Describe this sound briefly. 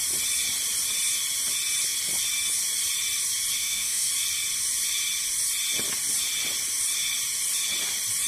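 Steady high-pitched drone of insects chirring in the forest, with faint rustling of the poncho fabric now and then.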